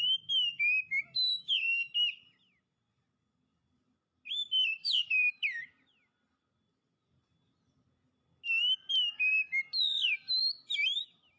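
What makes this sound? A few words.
songbird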